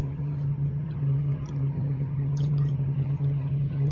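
Road traffic from a busy street: a steady low engine hum over a rumble. A few faint clicks sound over it.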